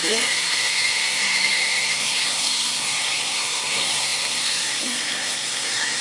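Oster electric barber hair clipper running steadily, a continuous motor hum with a thin high whine.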